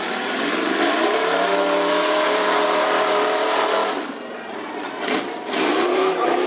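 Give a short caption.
Tough-truck engine at hard throttle, its pitch climbing and held high.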